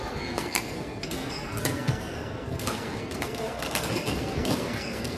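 Badminton rallies on several courts: sharp racket hits on shuttlecocks scattered irregularly, short squeaks of court shoes on the wooden floor, and a hubbub of voices.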